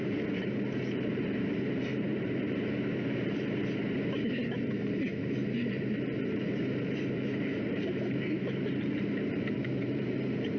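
Steady drone of a business jet's engines and airflow, heard inside the cabin: an even rushing noise with a constant low hum that does not change.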